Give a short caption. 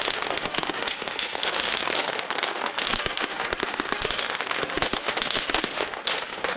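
Sustained small-arms gunfire aimed at a drone overhead: many rifles firing at once, the shots overlapping with hardly a pause.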